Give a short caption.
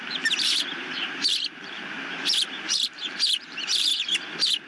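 Ospreys calling at the nest.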